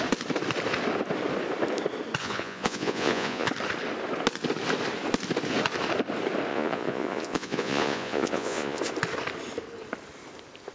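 Two Blackboxx 'Arena' 2-inch category F4 shell batteries firing together, a dense run of launches and bursting shells with many sharp bangs. The barrage eases off for a moment shortly after nine seconds in, then a loud bang near the end starts it again.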